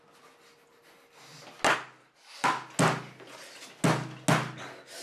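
A nata (Japanese hatchet) brought down hard again and again: a run of sharp, heavy blows. The first and loudest comes about one and a half seconds in, and the rest follow over the next three seconds.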